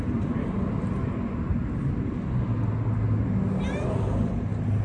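A feral cat meows briefly about three and a half seconds in, over a steady low hum.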